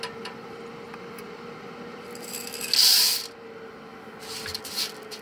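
Freshly roasted coffee beans poured into a wire-mesh strainer: a short rattling rush about two and a half seconds in, followed by a few light clicks as the beans settle. A steady hum from the bean cooler's fan runs underneath.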